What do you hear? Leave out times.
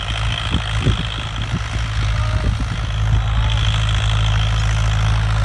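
Farm tractor's diesel engine running steadily as it pulls a disc harrow across ploughed soil.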